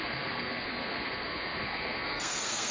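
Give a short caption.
Small waterfall and stream: a steady rush of falling water.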